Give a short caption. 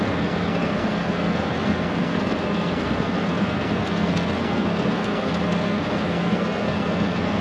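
Haybuster Big Bite tub grinder grinding hay bales: a loud, steady mechanical din of the grinder chewing through hay, with a constant low hum under it.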